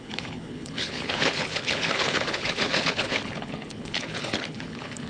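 Plastic bags of dried vegetables rustling and crackling as they are handled, with a dense run of crackles from about one to three and a half seconds in and a few sharp ticks after.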